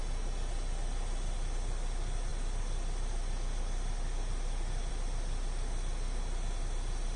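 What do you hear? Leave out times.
Mercedes-Benz Citaro city bus's diesel engine idling steadily while the bus stands still, heard from inside the cabin.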